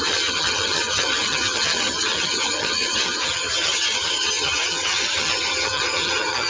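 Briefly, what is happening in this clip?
Homemade gas-turbine jet engine running on a test stand.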